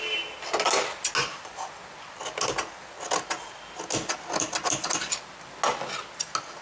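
Tailor's scissors snipping through folded cotton shirt fabric: a series of crisp, irregular snips, coming thick and fast about three and a half to four and a half seconds in.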